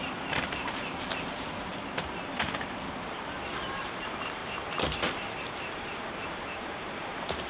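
Steady high insect buzz with a handful of sharp knocks or snaps spread through it, and a faint run of short, evenly spaced chirps in the middle.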